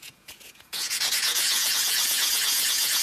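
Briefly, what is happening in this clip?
Steel nail setter being abraded by hand, most likely with a file.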